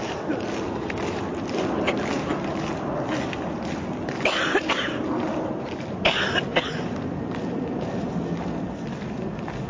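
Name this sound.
marching footsteps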